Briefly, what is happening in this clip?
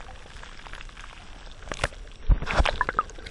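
Water sloshing and gurgling around a camera held underwater and at the water surface, with scattered knocks and clicks of handling.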